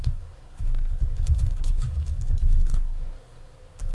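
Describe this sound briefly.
Typing on a computer keyboard: runs of quick keystrokes, each a sharp click with a dull thud, with short pauses between bursts. A faint steady hum runs underneath.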